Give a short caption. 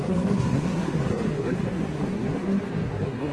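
A CSX mixed freight train's cars rolling past: a steady rumble of steel wheels on rail.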